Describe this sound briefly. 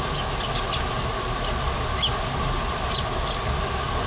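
Eurasian tree sparrows feeding, giving scattered short, high chirps over a steady insect drone.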